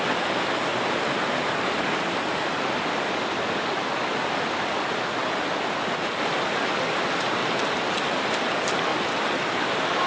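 Flood-swollen river rushing past in a strong, turbulent current: a steady, even rush of water.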